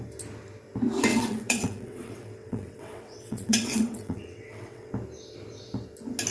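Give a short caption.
Hands coating a potato ball in thick gram-flour batter in a steel bowl: soft wet handling of the batter with a few sharp clinks against the steel.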